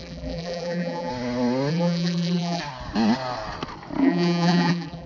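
Honda CR85 two-stroke dirt bike engine revving hard as it climbs a steep dirt slope and comes closer, its pitch rising and falling, then two sharp bursts of revs near the end as the front wheel lifts.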